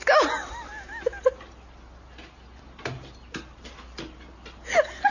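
Scattered light knocks of a golden retriever's paws and the stick it carries on wooden deck stairs. There are short high-pitched vocal cries near the start and again near the end, the one near the start the loudest.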